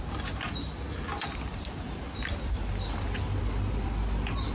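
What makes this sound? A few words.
bird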